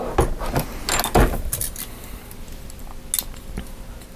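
A Hornady single-stage reloading press cycled and a brass rifle cartridge handled: a series of sharp metallic clicks and clinks, the loudest about one and a half seconds in.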